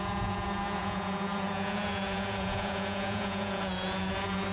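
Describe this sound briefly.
Small folding quadcopter drone: its propellers spin up with a rising whine as it lifts off, the buzz fades as it flies off, and it grows louder again as it comes back and lands.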